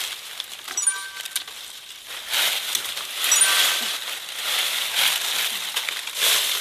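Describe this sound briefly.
Dry fallen leaves crunching and rustling under feet and hands as sticks are gathered from the forest floor.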